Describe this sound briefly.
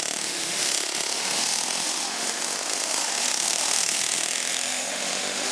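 Racing lawn mowers' small engines running hard at full throttle, several at once, their pitch rising and falling as they rev up and down through the corners.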